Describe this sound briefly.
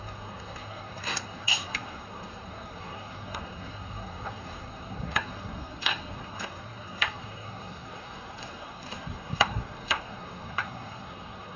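Kitchen knife cutting vegetables on a wooden cutting board.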